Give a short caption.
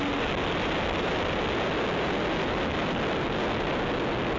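Dirt bike engine running under way, loud, with heavy wind rush on the bike-mounted camera's microphone.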